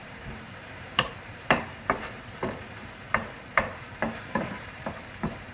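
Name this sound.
spatula stirring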